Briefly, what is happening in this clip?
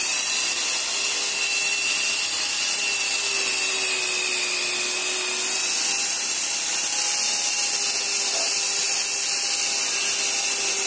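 Corded electric car polisher with a foam pad running against a car's painted door: a steady motor whine whose pitch dips and recovers slowly as the pad is pressed and worked over the paint, with a rushing hiss of pad on paint.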